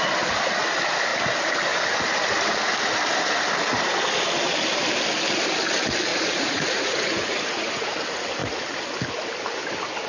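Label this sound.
stream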